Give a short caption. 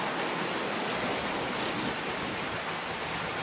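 Steady, even rushing noise of water, like rain or a flowing river.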